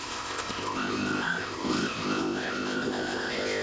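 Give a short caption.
Suzuki RM250 two-stroke single-cylinder dirt bike engine heard from on board while riding, its note rising and falling with the throttle several times.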